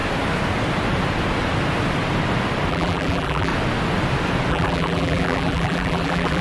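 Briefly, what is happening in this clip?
Steady rush of a waterfall: an even noise that does not change.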